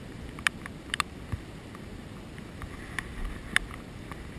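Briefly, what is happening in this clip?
Light rain: a few scattered sharp ticks of raindrops striking the camera's housing, over a faint low outdoor hiss.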